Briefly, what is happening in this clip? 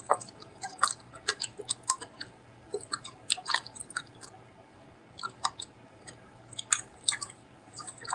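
Hands kneading and squeezing freshly mixed borax-and-white-glue slime in a plastic tub.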